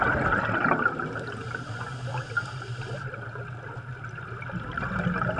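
Underwater bubbling: a continuous gurgling stream of rising air bubbles.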